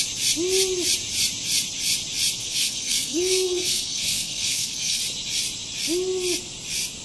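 Night ambience of crickets chirping in a steady, pulsing high trill. Three short, low hoots rise and fall in pitch over it, about three seconds apart.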